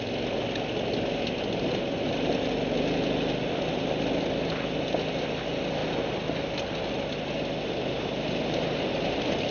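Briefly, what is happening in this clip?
A vehicle engine running steadily at low speed on a loose gravel track.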